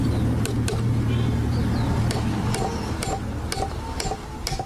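Claw hammer striking a nail into a wooden pole, a steady run of sharp knocks about two a second.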